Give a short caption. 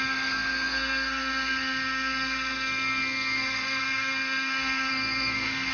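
Radio-controlled model helicopter flying low and hovering, a steady high-pitched whine of its rotor and drive.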